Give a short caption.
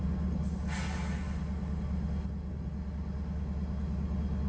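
Freight train rolling past: a steady low diesel-locomotive rumble with the cars clattering along the rails.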